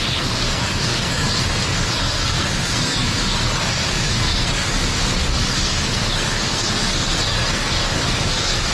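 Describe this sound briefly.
Birds chirping.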